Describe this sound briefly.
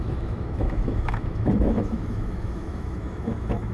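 Steady tyre and engine noise inside a moving car on a wet, snowy road.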